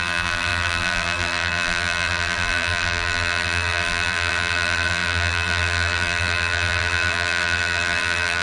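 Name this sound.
heat gun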